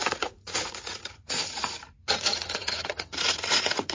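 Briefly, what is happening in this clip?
Metal drinking straws clinking and rattling against one another as handfuls are pulled from plastic bins and bunched together: many quick metallic clinks in bursts with short pauses between.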